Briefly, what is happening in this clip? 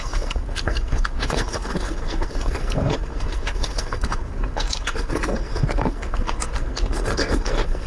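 Close-miked eating: chewing and biting of soft, sauce-coated food, with many short, irregular wet mouth clicks and smacks. A steady low hum runs underneath.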